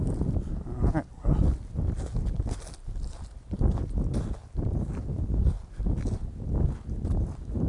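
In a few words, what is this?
footsteps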